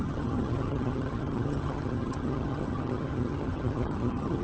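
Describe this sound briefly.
Car driving in town traffic, heard from inside the cabin through a dashcam microphone: a steady low rumble of engine and road noise with a constant hum, played back at double speed.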